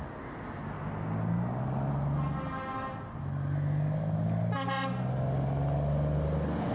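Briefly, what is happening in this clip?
A convoy of heavy trucks driving past, with several air-horn blasts.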